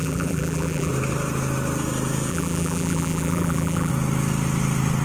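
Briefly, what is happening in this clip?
Engine of a ride-on power trowel running steadily as its twin rotors work the surface of a fresh concrete slab.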